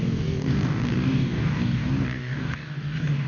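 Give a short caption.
Several race quads (sport ATVs) on a dirt motocross track, their engines revving up and down in pitch as riders accelerate and let off through the corners. The loudness jumps abruptly several times as one pass gives way to another.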